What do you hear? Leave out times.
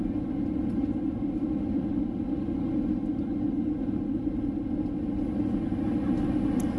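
Steady jet engine and airflow noise inside the passenger cabin of a Boeing 767 in flight, heard from a window seat beside the wing engine.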